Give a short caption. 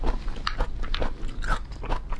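Close-up eating of braised beef bone marrow: biting and chewing with many short clicking mouth sounds, and a metal spoon scraping marrow out of the bone.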